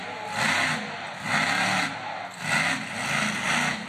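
Monster truck engine revving hard in repeated surges, about one a second, as the truck wheelies and drives around the dirt arena.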